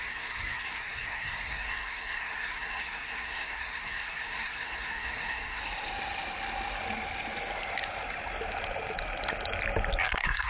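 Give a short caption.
River water gurgling and lapping around a camera held at the surface of a rocky stream pool, heard steady and somewhat muffled.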